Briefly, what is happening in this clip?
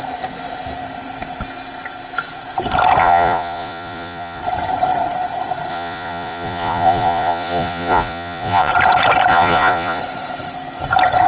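Underwater water noise.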